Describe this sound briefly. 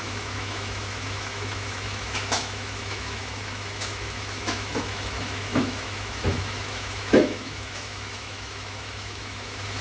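Sliced chicken breast in oyster and dark soy sauce sizzling steadily in a granite-coated wok, with scattered sharp pops over a steady low hum.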